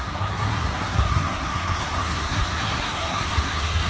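Tractor engine running steadily as it pulls a carry-scraper across the field, heard as a low rumble with a faint steady higher tone over it.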